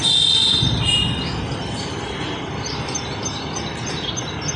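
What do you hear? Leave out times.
Outdoor town ambience: a steady low rumble, like wind or distant traffic, with birds chirping here and there.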